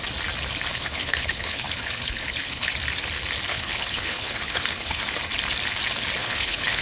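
Banga Mary fish frying in hot oil in a pot: a steady sizzle with small scattered crackles.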